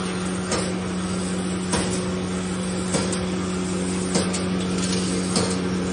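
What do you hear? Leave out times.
Wire straightening and cutting machine for 2–4 mm wire running: a steady hum.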